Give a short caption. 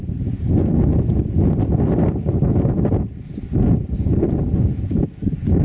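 Wind buffeting the microphone in gusts: a loud, low, uneven rumble that eases briefly a few times.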